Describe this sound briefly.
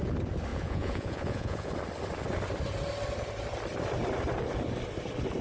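A car driving along a rough gravel track, heard from inside the cabin: a steady low engine hum with tyre and road rumble and occasional knocks.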